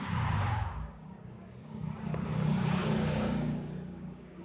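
A motor vehicle's engine running and passing by, swelling twice, about half a second in and again around three seconds in.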